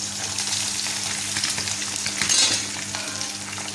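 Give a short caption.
Eggs frying in desi ghee in a frying pan.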